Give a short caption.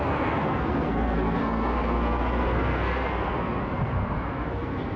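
Street traffic.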